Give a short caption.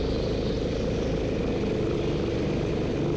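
Go-kart petrol engine running hard, heard close up from on board, its revs rising and falling again and again as the kart brakes and accelerates around the track.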